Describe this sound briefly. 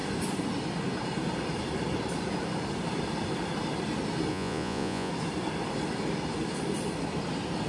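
RORO freight train of flat wagons loaded with lorries rolling past close by: a steady rumble and clatter of wagon wheels on the rails, with brief high wheel squeals now and then.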